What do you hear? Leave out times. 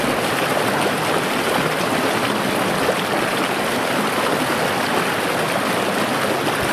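A small rocky river running over stones: a steady rush and babble of water from a shallow riffle.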